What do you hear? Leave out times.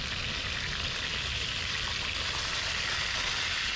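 Fish sizzling steadily as it fries in hot oil in a pan, with an occasional scrape of a spatula or tongs.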